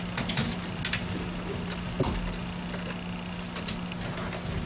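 A screwdriver working the screws of a PLC's plastic terminal strip: a handful of small, sharp clicks and ticks at uneven intervals, the loudest a little past two seconds in.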